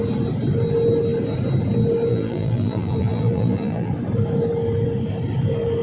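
Airliner cabin noise at a window seat over the wing engine during the landing: a steady rumble of jet engine and airflow, with a steady hum that wavers slightly.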